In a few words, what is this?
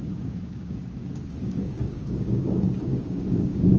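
thunder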